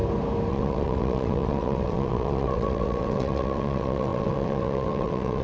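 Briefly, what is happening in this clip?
Inside a Heuliez GX127 city bus at speed: a steady engine and road rumble.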